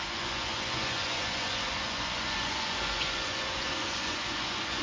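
iRobot Roomba 880 robot vacuum running on a hard tile floor: a steady whir from its suction motor and brushes, with a few faint steady hums over it.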